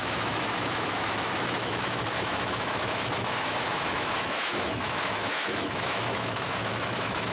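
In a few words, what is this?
drag racing engine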